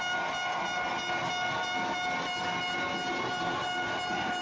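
A horn blowing one long, steady, unbroken note, which cuts off near the end.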